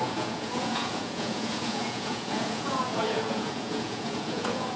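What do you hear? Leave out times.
Food sizzling on a steel teppanyaki griddle while metal spatulas and a knife scrape and clink against the plate several times.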